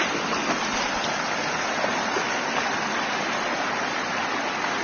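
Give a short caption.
Shallow river running over rocks, a steady rush of water.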